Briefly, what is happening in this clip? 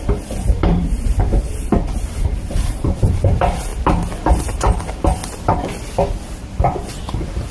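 Footsteps on the metal treads of an escalator.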